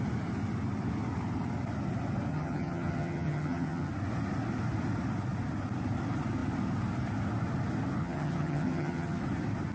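Tractor engine running steadily as it pulls a flame weeder, mixed with the rush of the weeder's row of gas burners: a constant low noise with no breaks.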